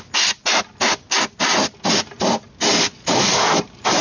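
Can of compressed air hissing through its straw nozzle, blowing dirt out of a car's coil spring seat: about a dozen short blasts, roughly four a second, then a few longer blasts of about half a second near the end.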